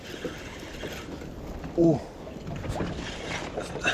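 Sea water lapping and sloshing against a small kayak's hull, with wind buffeting the microphone, a low steady rumble and a few faint knocks. A short "oh" comes about two seconds in.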